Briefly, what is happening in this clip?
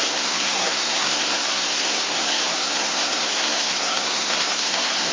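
Hot-spring water pouring steadily from a waterfall into a pool and spilling over the pool's stone wall onto the rocks below: a constant, even rush of falling and splashing water.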